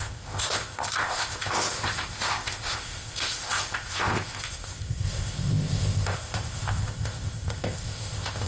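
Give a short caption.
Irregular clicks and knocks of a Honda PCX 125's stiff plastic body cowl being handled and fitted, with a screwdriver working at its plastic clips.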